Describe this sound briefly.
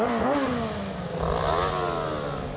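Sport motorcycle engines in slow traffic: a steady idle hum throughout.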